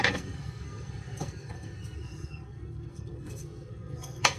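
A few sharp knocks of kitchen utensils over a steady low hum: a knife tapping on a wooden cutting board, then a ceramic mug knocked down on the counter, which is the loudest knock, near the end.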